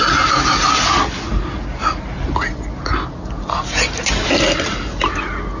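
Hushed whispering, with scattered soft clicks and rustles over a low background rumble.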